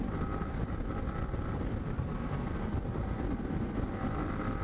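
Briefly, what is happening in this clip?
Motorcycle engine running under way, its pitch rising and falling with the throttle.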